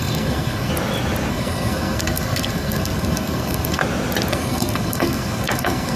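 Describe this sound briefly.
Steady low outdoor background rumble, with a few sharp clicks and taps.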